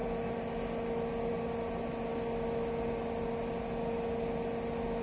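Large crawler crane's diesel engine running steadily, holding a suspended load: a constant hum with a steady tone on top.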